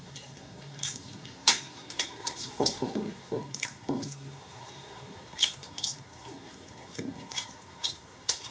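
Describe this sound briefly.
Wet mouth sounds of someone eating fish with his fingers.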